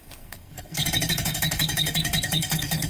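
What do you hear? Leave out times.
Miniature hot-air Stirling engine, fired by a spirit lamp, running with a rapid, even mechanical clatter.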